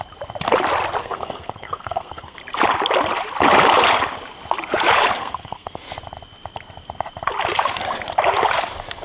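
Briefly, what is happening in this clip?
A hooked fish thrashing and splashing in the shallows at the water's edge as it is landed: several bursts of splashing.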